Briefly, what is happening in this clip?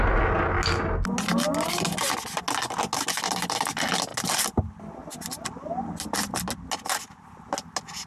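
Marbles rolling through a Cuboro wooden marble run.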